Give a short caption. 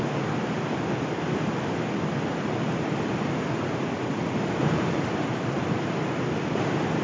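Flowing river water rushing steadily, an even hiss with no pauses.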